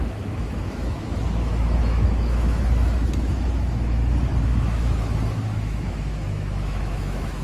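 A motor vehicle's engine drones past, with a low rumble that swells about one and a half seconds in and fades after about six seconds. Under it runs a steady wash of sea surf and wind on the microphone.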